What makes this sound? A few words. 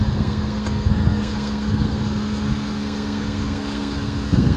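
mechanical hum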